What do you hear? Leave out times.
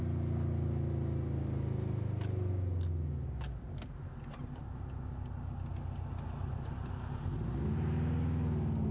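Subaru WRX's turbocharged flat-four heard from inside the cabin as the car drives.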